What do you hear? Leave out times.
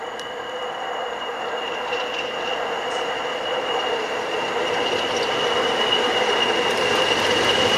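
BR Class 20 diesel locomotive running light.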